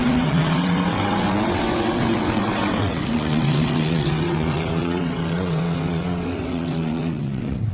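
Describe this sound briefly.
Mud truck's engine on a lifted, big-tired pickup revving as the truck churns through deep mud.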